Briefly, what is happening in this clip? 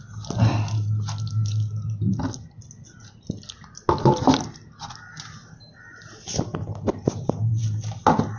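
Hands kneading and rubbing thick masala paste into a whole raw chicken in a steel plate: irregular wet squelching and smacking, with sharp clicks where the meat or fingers strike the steel.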